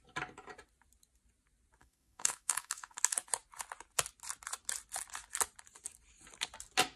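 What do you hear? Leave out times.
Yu-Gi-Oh! booster packs being torn open, their wrappers crinkling, in about five bouts of crackling separated by short pauses.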